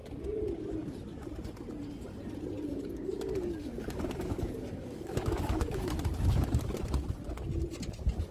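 Domestic pigeons cooing repeatedly in their loft. Scattered clicks run throughout, and a low rumble comes in the second half.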